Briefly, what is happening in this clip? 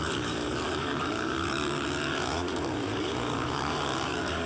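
Several motocross dirt bike engines running hard together, their pitches rising and falling as the riders open and close the throttle.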